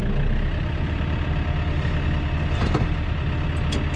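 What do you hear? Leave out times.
Tractor diesel engine running steadily, heard from inside the cab, with a few light clicks.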